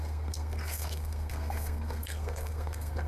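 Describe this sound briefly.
Close-miked chewing of Vietnamese nem chua, a fermented garlicky pork roll: many small wet mouth clicks and smacks.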